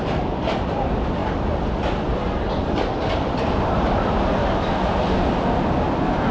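Busy street ambience: a steady low rumble with scattered clicks and knocks in the first half and some voices in the background.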